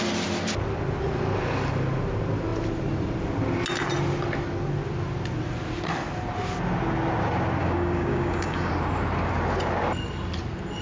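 Raw beef being handled and cut on a wooden chopping block: a plastic bag rustles at the start, then come two sharp knocks about two seconds apart, over a steady low hum.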